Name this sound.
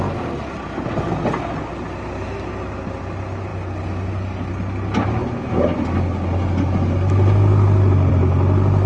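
backhoe loader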